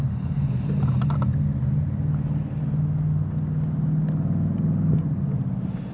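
An engine running steadily with a low, even hum, with a few short clicks about half a second in.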